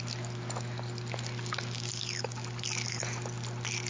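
Pop Rocks candy crackling in a mouth: scattered sharp little pops and clicks, thickest in the middle, over a steady low hum.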